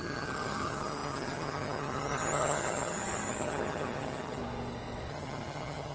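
FPV racing quadcopter motors and propellers whining, several tones gliding up and down in pitch as the throttle changes, over a steady rushing noise. Loudest about two and a half seconds in.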